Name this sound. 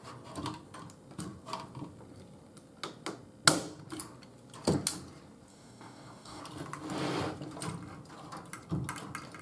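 staple gun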